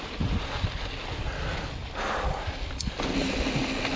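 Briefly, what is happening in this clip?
Wind rushing over the camera microphone and mountain bike tyres rolling over loose dirt and gravel, rising and falling with the riding.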